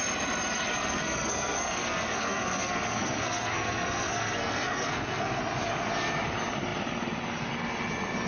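IAR 330 Puma helicopter flying past, its twin Turbomeca Turmo turboshaft engines and rotor making a loud, steady noise. A high turbine whine sits on top and falls slightly in pitch.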